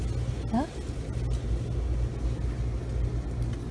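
Steady low rumble in the background, with one short spoken word about a second in.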